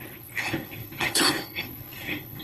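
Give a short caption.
Cutlery scraping on plates during a meal.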